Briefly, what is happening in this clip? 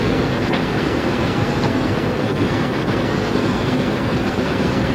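Steady low rumble and hiss of a ferry's engines and machinery, heard from inside the ship, holding at an even level throughout.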